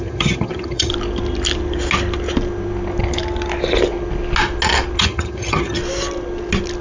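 Close-up eating sounds: chewing on momo dumplings and noodles, with a spoon and fork clicking and scraping against a steel plate and a ceramic plate. The loudest clicks come about one and a half and four and a half seconds in, over a steady faint hum.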